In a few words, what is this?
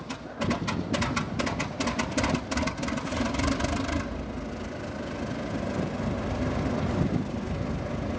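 diesel locomotive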